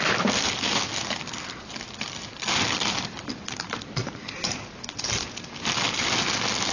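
Clear plastic packaging bag crinkling in irregular bursts as a squishy toy is pulled out of it, with one sharp snap about five seconds in.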